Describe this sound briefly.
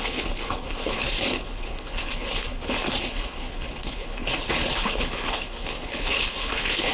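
Padded plastic mailer crinkling and rustling as it is handled and slit open with a utility knife, with a couple of sharper, louder crackles along the way.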